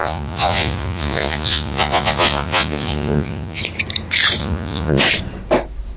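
Paper rustling and crinkling as journal pages and a paper label are handled and pressed down, with irregular small crackles and clicks and a few louder rustles near the end.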